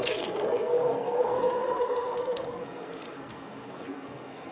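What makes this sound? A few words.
Lego bricks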